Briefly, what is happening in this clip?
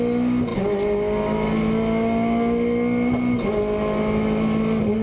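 Renault Clio Cup race car's engine at racing speed, heard from inside the cockpit: the engine note climbs as it accelerates and drops back at each gear change, several times over.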